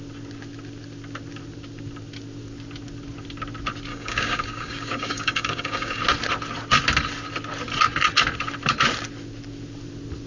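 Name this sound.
wires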